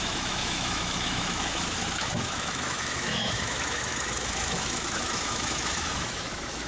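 Honda hatchback engine idling, heard as a steady hiss with a faint low hum. A short knock comes a little before the middle, and a louder brief thump about a second later.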